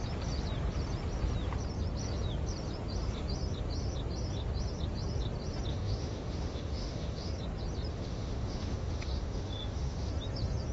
龍磐公園, 恆春鎮 Pingtung County - In the bush
Birds sound, traffic sound, In the bush
Zoom H2n MS+XY
23 April 2018, 07:53